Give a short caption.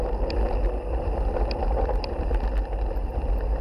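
Mountain bike ridden fast on a gravel road, recorded by a handlebar-mounted action camera: steady wind rumble on the microphone over continuous tyre-on-gravel noise with small rattling clicks.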